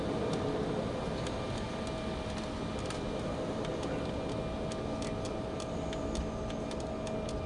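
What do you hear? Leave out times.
Cabin noise of an Embraer E190 taxiing, its GE CF34-10E turbofan engines running at low power: a steady rumble with a few engine tones that drift slowly in pitch.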